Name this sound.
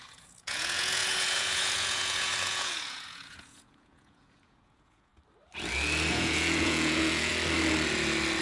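electric knife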